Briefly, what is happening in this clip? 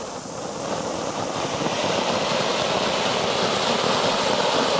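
Red Funke 'Silberturm' ground fountain burning: a loud, steady hissing rush of spraying sparks.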